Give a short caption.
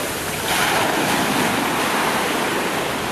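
Sea surf washing onto a sandy beach, a steady rush of breaking waves.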